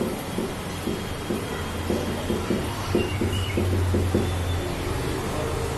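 Marker pen writing on a whiteboard in short, quick strokes, over a steady low hum.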